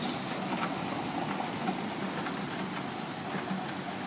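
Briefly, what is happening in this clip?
Steady light rain falling, a soft even hiss with the small ticks of drops hitting the balcony.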